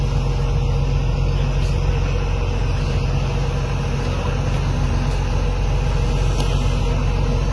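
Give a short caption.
A vehicle engine running steadily.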